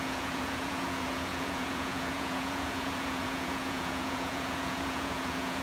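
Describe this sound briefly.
Steady hum and hiss of running factory machinery, with one constant low-pitched tone and no change in level.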